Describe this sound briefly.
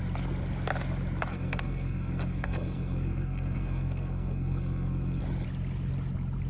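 A hard shard scraping and chipping caked, dried mud and rust off an old metal telescope tube.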